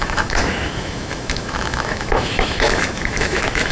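Scissors cutting the plastic shrink-wrap on a cardboard box, with faint crinkling of the film and a few sharp clicks scattered through.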